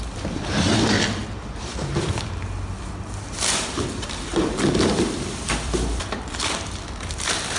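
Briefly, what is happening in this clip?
A cardboard box being torn open and handled: rustling and scraping of cardboard and packing tape.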